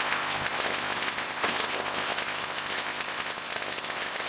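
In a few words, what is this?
rain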